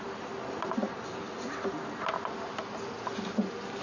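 Honeybees buzzing in a faint, steady hum from a small cluster too few to make a colony, inside a wooden bait hive. A few sharp clicks break in, about a second in and twice more a little past halfway.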